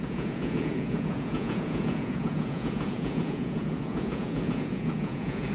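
EMU900 electric multiple unit commuter train passing close by: a steady rumble of wheels on rails, with occasional clacks as the wheels cross rail joints.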